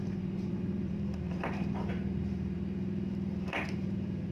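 Kitchen knife slicing through a chilled, firm date-and-nut roll: the blade clicks sharply against the plastic-covered table twice, about two seconds apart, as each slice is cut through. A steady low hum runs underneath.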